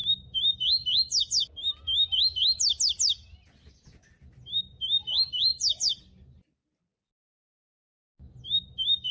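Small caged songbird singing in four short bouts of quick, repeated rising chirps, each bout about a second and a half long, with silences between them.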